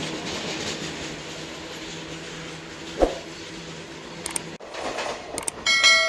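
A freight train's open wagons rolling past on the rails, a steady rumble of wheels with one sharp metallic clank about halfway through. Near the end a loud bell-like chime rings out and fades.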